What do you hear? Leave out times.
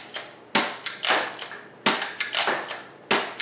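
A Total Air X-Stream Rotator X-8 revolver spring blaster, orange plastic, being primed and fired again and again.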